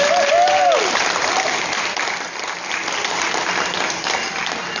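Audience applauding, with a voice calling out a short cheer in the first second; the clapping dies away near the end.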